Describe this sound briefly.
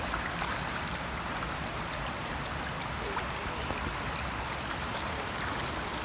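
Shallow stream flowing steadily over a stony bed.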